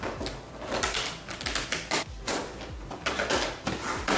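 Stacked plastic bento meal-prep containers clacking and scraping against each other and a plastic basket bin as they are set upright in it. An irregular run of clicks and knocks, the loudest knock near the end.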